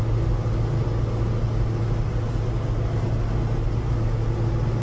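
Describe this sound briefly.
Car engine running at road speed with tyre and road noise.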